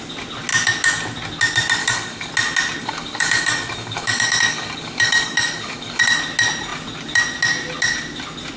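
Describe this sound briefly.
A wind-up mechanical alarm clock gives a run of irregular sharp clicks, some in pairs with a slight ring.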